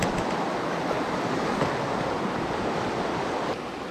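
Shallow mountain river rushing steadily over rocks, with a few faint clicks; the rush drops slightly about three-quarters of the way through.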